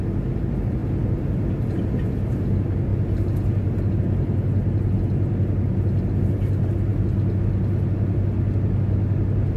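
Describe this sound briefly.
Semi truck's diesel engine droning steadily with road noise at highway speed, heard from inside the cab.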